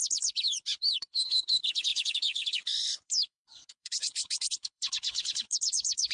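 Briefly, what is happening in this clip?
Lined seedeater (bigodinho, Sporophila lineola) singing: long phrases of fast, high-pitched notes, broken by short pauses.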